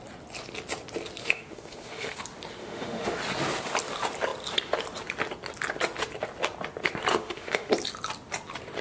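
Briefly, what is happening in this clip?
Close-up eating sounds of a carne asada burrito.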